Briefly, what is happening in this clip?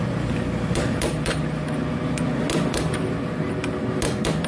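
Hammer blows on a steel sleeve driving a drive sprocket onto a small engine's sprocket shaft: sharp metal-on-metal strikes, often in quick pairs or clusters, irregularly spaced.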